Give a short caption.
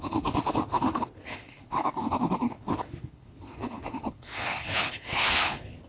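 Pencil scratching on sketchbook paper in quick back-and-forth sketching strokes, coming in short bursts with pauses between.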